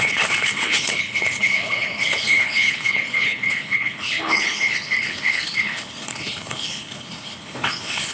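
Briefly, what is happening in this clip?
Paper pages of a spiral-bound notebook being turned and handled: faint, scattered rustles and flaps.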